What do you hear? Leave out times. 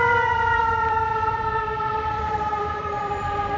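Fire engine's mechanical siren winding down: one long wail that slides steadily lower in pitch.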